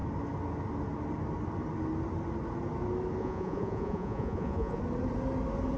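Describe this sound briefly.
Boeing 737 MAX 9's CFM LEAP-1B turbofan spooling up for take-off, heard from inside the cabin.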